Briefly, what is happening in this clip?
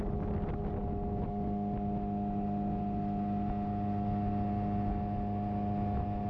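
Small motorboat's engine running steadily under way at one even pitch, with rushing water and wind beneath it.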